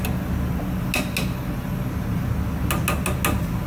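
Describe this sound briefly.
Steady low rumble of a gas burner under a simmering saucepan of broth.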